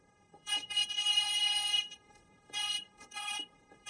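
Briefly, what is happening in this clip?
Round buzzer rated 2 to 6 volts, run on 3 volts from two AA batteries, giving a loud, steady, shrill buzz. It sounds in bursts as its wires are touched to the battery terminals.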